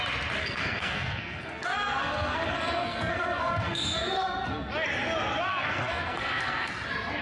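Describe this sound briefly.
Basketball game sounds in a gym.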